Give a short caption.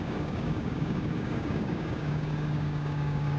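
Yamaha MT-09's 890 cc inline three-cylinder engine on its stock exhaust, recorded from under the seat, running steadily under way.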